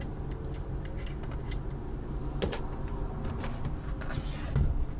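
Small clicks and taps of a clear acrylic and circuit-board panel assembly, bolted together with spacers, being handled and tilted, with a louder knock near the end as it bumps something.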